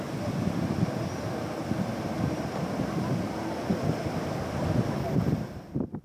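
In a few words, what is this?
wind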